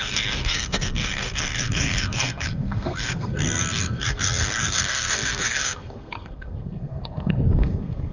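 Fly reel's click-and-pawl drag buzzing as a hooked large white-spotted char pulls line off on a run, with a few brief breaks, stopping about five and a half seconds in.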